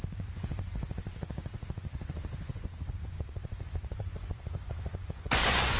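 Military helicopters passing low, their rotors making a rapid, even chopping over a deep engine rumble. A sudden loud blast cuts in near the end.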